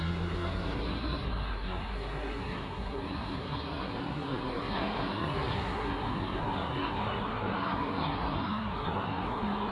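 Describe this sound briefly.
Road traffic on a multi-lane street: cars driving past with steady tyre and engine noise that swells and fades as each group goes by.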